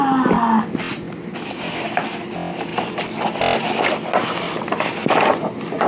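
A hummed note trails down and stops within the first second. Then paper sheets rustle and are shuffled as pages are turned, with scattered short clicks and taps from handling.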